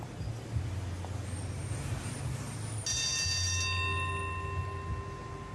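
Road traffic: a steady low engine rumble like a heavy vehicle idling. About three seconds in, a sudden ringing tone starts and slowly fades, its higher overtones dying first.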